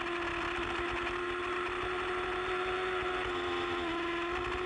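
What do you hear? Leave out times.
Yamaha R6 sportbike's inline-four engine running hard at high revs on track, its pitch drifting slowly up and down.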